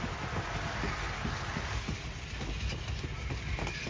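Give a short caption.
A train rolling along the track: a steady low rumble with many small irregular clicks.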